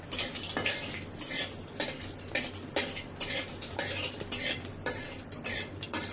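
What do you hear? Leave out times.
A spatula scrapes and taps repeatedly against a metal karahi while stirring.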